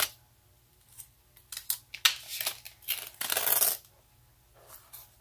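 Hands folding and pressing a glued covering over the end of a notebook cover: light rustles and short scrapes, with a longer scratchy rub about two and a half to three and a half seconds in.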